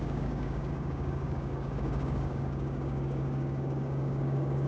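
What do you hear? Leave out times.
Robinson R44 helicopter heard from inside the cabin, its rotors and six-cylinder piston engine running steadily with a constant low hum.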